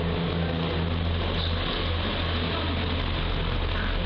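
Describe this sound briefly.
Diesel engine of a loco-hauled passenger train running steady and loud, a deep drone with a rumble of coaches and wheels as the train moves along the platform.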